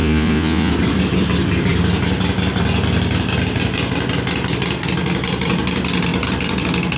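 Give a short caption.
2015 Harley-Davidson Sportster Forty-Eight with a fuel-injected 1200cc V-twin, fitted with an Arlen Ness 2-into-1 exhaust and Heavy Breather intake.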